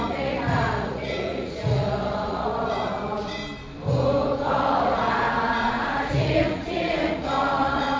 Taipei, Taiwan - Chant Buddhist scriptures
Taipei City, Taiwan